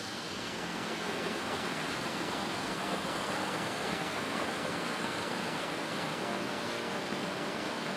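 White water of a small rocky stream cascading down a stone channel: a steady, loud rush of water.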